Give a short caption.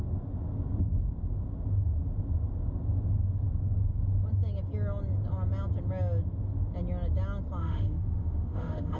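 Steady low rumble of a van's engine and tyres heard from inside the cabin while driving along a road.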